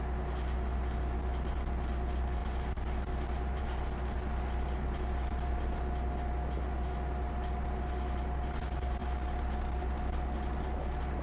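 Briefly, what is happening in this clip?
Scania OmniCity bus heard from inside the passenger saloon while under way.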